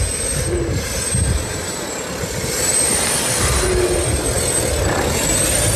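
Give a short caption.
Off-road 4x4 working slowly over an obstacle, its engine rumbling unevenly.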